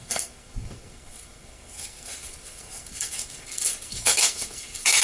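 Small cardboard box being cut and torn open by hand: scattered short rustles and scrapes of cardboard, then a louder rip near the end.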